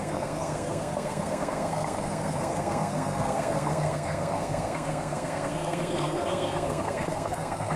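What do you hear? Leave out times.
Thick beef and chana dal curry boiling in a pan on the stove, bubbling and popping steadily.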